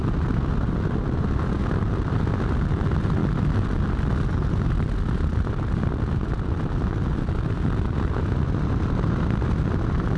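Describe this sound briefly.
Kawasaki Versys 650 parallel-twin motorcycle riding at a steady pace, its engine and road noise under a constant wind roar on the microphone.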